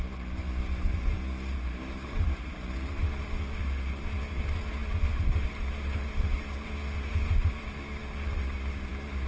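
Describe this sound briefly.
Motorcycle engine running at varying revs while riding, under heavy wind buffeting on the microphone.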